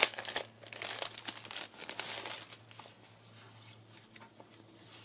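Clear plastic sleeve crinkling as a pack of paper ephemera is opened and the sheets are pulled out. The crinkling is loudest for the first three seconds, then gives way to softer rustling of paper being handled.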